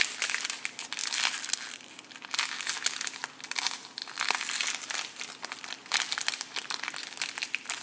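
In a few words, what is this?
plastic wrapper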